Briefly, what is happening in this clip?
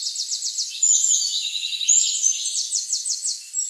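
Birdsong from a calm forest ambience track.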